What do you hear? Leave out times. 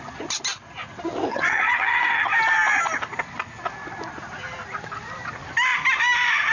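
Gamefowl roosters crowing: two long crows.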